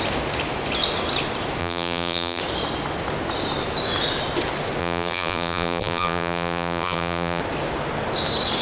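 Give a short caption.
Woodland ambience with several birds singing and chirping throughout over a steady background.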